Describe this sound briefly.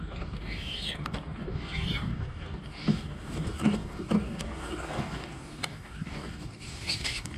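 Wind buffeting the microphone aboard a small skiff.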